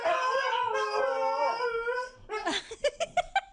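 Several Siberian huskies howling together, their long wavering voices overlapping at different pitches. Near the end the howl breaks into a quick run of short yips, about five a second.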